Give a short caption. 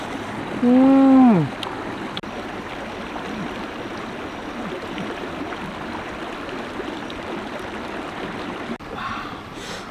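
Rocky stream rushing steadily over stones.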